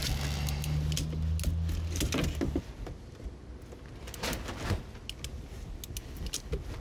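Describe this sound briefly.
Metal clicks and clinks of a compression-sleeve tool and fitting being worked onto PEX tubing.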